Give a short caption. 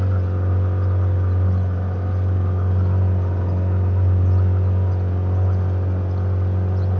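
Small boat's motor running steadily underway, a low even drone with no change in speed.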